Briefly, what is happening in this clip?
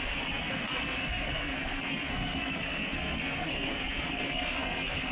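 LTCN LT-500C PCB processing machine running: a steady mechanical noise with low rumble.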